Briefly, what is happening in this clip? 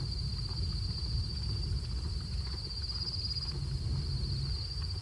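Steady high-pitched chorus of night insects, shifting slightly in pitch now and then, over a constant low rumble.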